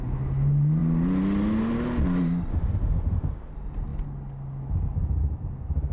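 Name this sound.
car engine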